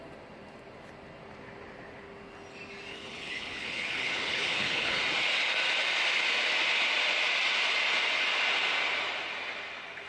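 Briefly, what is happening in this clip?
A vehicle passing along the street.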